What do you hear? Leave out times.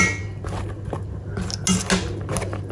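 Metal spoon knocking and scraping against a stainless steel cooking pot as eggplant chunks are dropped in and stirred into the broth.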